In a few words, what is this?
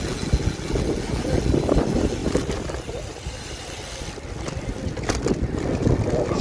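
wind noise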